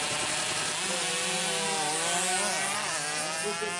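Two 116 cc two-stroke underbone drag bikes launching and accelerating hard down the strip, the engines revving high with pitch climbing and dropping back at each gear change.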